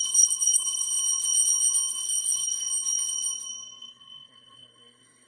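Altar bells shaken in a rapid, continuous peal at the elevation of the consecrated host. The peal stops about three seconds in and leaves a single ringing tone that fades away.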